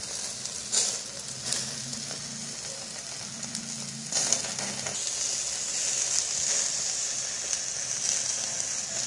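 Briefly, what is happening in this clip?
Marinated chicken sizzling on a grill grate over hot charcoal.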